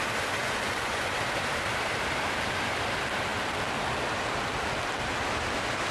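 A steady, even hiss with nothing standing out and no change in level.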